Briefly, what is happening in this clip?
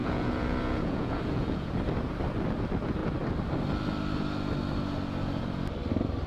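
Yamaha WR250 supermoto's single-cylinder four-stroke engine accelerating hard through the gears.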